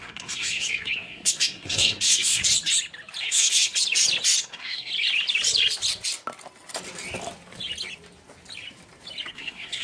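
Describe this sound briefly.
Budgerigars chirping and chattering in quick, irregular bursts.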